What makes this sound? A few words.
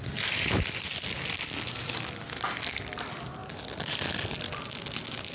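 plastic bag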